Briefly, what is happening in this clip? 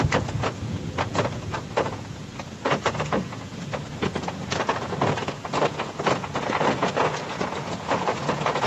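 Rain pattering on a 1985 Cadillac Cimarron, heard from inside the car.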